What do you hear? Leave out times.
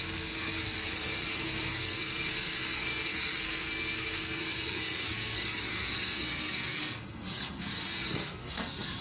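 Cordless drill boring through a metal flat bar, its motor running steadily under load.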